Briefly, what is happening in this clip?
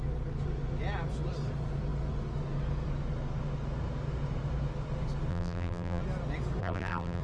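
Race car engines on the dirt oval, their pitch repeatedly rising and falling as they accelerate down the straights and back off for the corners.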